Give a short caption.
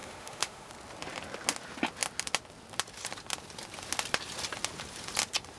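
Small tinder fire of old man's beard lichen and dry twigs catching: sharp crackles and pops that come thicker and louder as the kindling takes light.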